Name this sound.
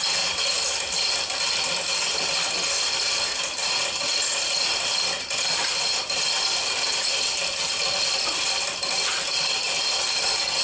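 chain hoist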